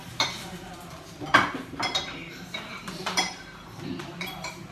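Spoons and forks clinking against plates and pots as people eat: a scatter of short sharp clinks, the loudest about a second in.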